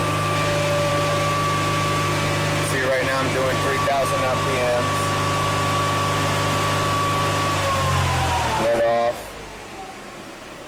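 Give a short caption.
Car engine held steadily at about 3,000 rpm in Park, with a steady whine over the engine note.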